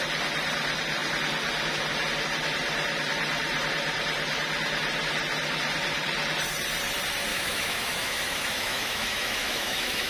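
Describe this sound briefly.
Band sawmill running steadily, its blade sawing lengthwise through a teak log.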